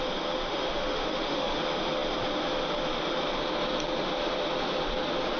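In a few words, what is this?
TIG welder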